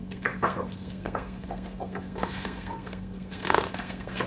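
Pages of a hardcover picture book being opened and turned: a few soft paper rustles and swishes, over a faint steady low hum.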